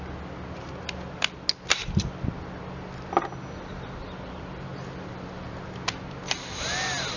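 Tools being handled on a wooden workbench: a few sharp clicks and a dull knock. Near the end, a Ryobi cordless drill is triggered briefly, giving a short whir that rises and falls in pitch.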